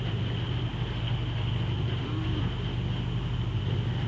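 Outboard motor of a following boat running steadily, a low even drone.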